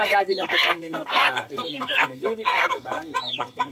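A white rooster held in the hands clucking with short high calls, over a man's voice chanting without pause.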